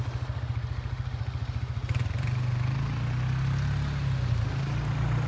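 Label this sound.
engine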